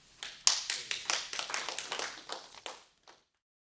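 Audience clapping, beginning about half a second in, then cut off suddenly just after three seconds.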